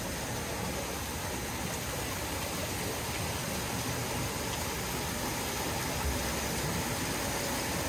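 Steady rushing of water at a thermal pool, an even hiss with no distinct events.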